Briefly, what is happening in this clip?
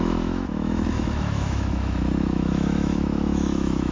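Off-road dirt bike engine running under load while being ridden, its revs rising and falling.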